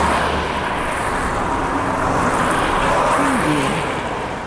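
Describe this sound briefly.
Road traffic: a steady wash of cars and tyre noise going by on a busy road, swelling and easing.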